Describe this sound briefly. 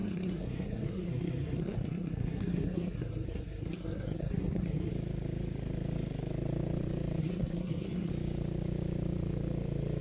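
Motorcycle engine running hard over snow.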